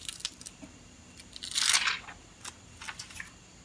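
Clear plastic protective film being peeled off a phone screen and crinkled in gloved fingers: a few crackling rustles, the loudest about two seconds in.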